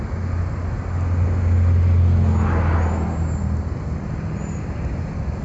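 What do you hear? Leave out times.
A vehicle passing by.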